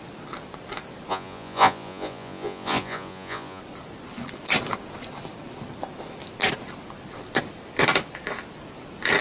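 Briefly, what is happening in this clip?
Sharp crunches of baked clay-pot pieces being bitten and chewed close to the microphone.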